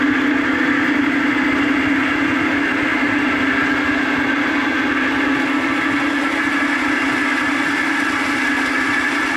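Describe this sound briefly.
Homemade drum water wheel turning in a flowing channel, its belt-and-pulley drive and generator running with a steady hum over the rush of water.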